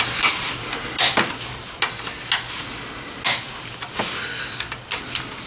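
Irregular sharp metallic clicks and clinks of a hand tool on the camshaft bearing cap bolts as they are loosened, about a dozen scattered over a few seconds.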